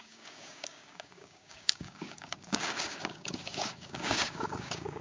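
Scratchy rustling and crunching right at the microphone, coming in uneven bursts: handling noise as the camera rubs against the cat's fur.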